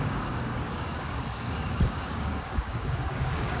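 Steady low rumble of street traffic, with two short thumps about two and three seconds in.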